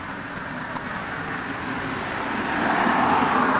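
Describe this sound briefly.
A motor vehicle passing by.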